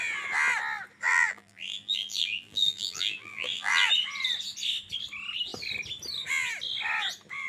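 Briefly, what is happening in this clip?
A flock of house crows cawing, many harsh calls from several birds at once, coming in clusters with short pauses between them.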